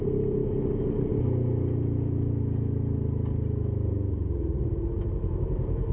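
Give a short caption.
Polaris 1000 XP UTV's twin-cylinder engine running while it is driven on a trail.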